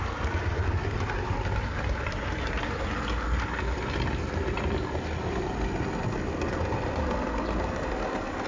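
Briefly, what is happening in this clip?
HO-scale model train rolling steadily along the track: a continuous rumble of small metal wheels on the rails with a few faint clicks, heard from on board one of the wagons.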